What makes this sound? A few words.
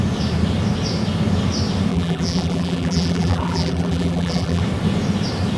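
bird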